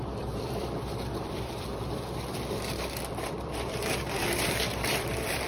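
Wind buffeting the microphone over the steady low rumble of a moving vehicle, as heard while riding along.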